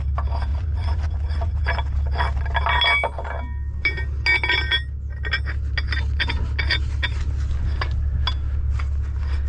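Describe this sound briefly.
Steel tow chains and shackles being handled.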